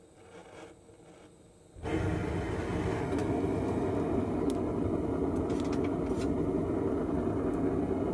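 Gas burner of a homemade heat-treating furnace lighting suddenly about one and a half seconds in, then running steadily with a loud, even rushing sound as it fires into the furnace. A few sharp clicks sound over it.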